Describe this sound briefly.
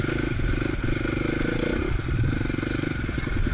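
Dirt bike engine running at steady low trail speed, heard close up from the handlebars, with frequent short knocks and rattles as the bike rides over rough ground.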